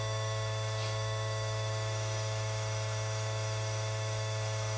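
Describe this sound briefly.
Steady electrical hum from the Cessna 172's electrical systems, with the diesel engine not yet running, during the glow-plug preheat before a cold-weather start.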